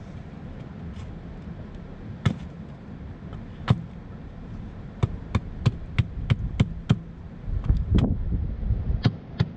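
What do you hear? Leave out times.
Hatchet chopping at the lower end of a green forked stick.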